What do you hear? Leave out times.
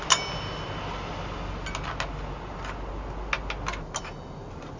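Scattered metallic clicks and clinks as a blade is fitted to a Craftsman circular saw: the steel blade, blade wrench and saw's guard and base knocking together.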